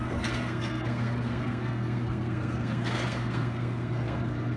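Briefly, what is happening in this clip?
Craftsman chain-drive garage door opener running, its motor and chain hauling the sectional door open with a steady hum and a few clacks along the way.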